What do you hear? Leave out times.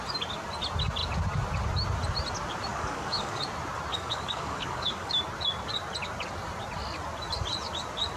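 Red crossbill singing: phrases of quick, high chirps and short trills, repeated with brief pauses.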